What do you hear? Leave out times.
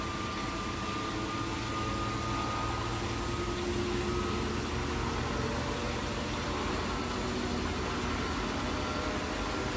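Beko WMB71643 PTSI front-loading washing machine running, its ProSmartInverter motor turning the drum with a steady hum and a faint whine that drifts slowly up and down in pitch.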